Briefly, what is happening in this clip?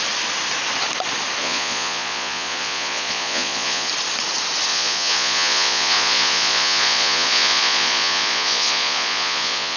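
Ocean surf breaking and washing up a sandy beach, a steady rushing noise that swells and eases, with a few short sharp clicks.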